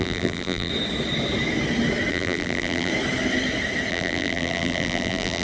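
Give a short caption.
London Northwestern Class 350 electric multiple unit moving along the platform, its traction motors whining with a rising pitch over wheel and rail noise. After a sudden cut, an Avanti West Coast Class 390 Pendolino electric train approaches at speed, building to a loud rush of wheels and air as it passes.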